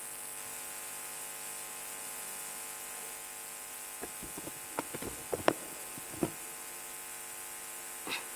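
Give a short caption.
Steady electrical hum and hiss from a public-address system.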